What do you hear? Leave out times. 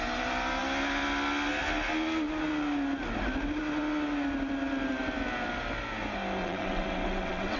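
Suzuki GSX-R750 SRAD's inline-four engine at full racing pace, recorded close to its exhaust silencer. The revs climb repeatedly under hard acceleration and fall away on braking into corners.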